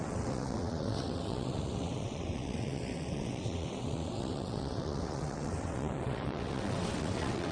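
Steady rushing hiss with a slow, swooshing sweep in its tone that falls and then rises again.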